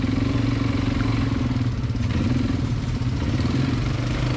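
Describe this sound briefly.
ATV engine running steadily while riding, its pitch shifting a little with the throttle. A few short rushes of noise cut across it.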